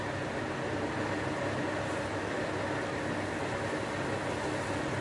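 Steady hum and hiss at a gas stove while pork and sauce simmer in a wok, with no stirring or clicks.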